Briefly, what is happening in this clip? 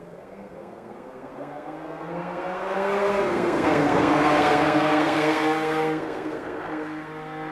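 Lamborghini Countach V12 approaching and passing by, played back from a vinyl sound record.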